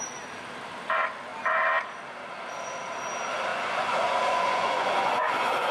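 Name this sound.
light rail train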